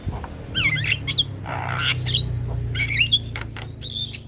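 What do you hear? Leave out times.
Javan myna chattering: rapid trains of clicks mixed with short whistled notes and harsh squawks.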